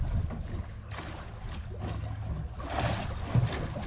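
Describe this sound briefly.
Wind buffeting the microphone over the sea, with waves slapping and lapping against a small boat's hull in uneven gusts and splashes.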